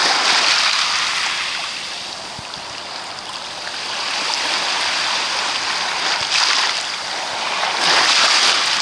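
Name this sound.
ocean waves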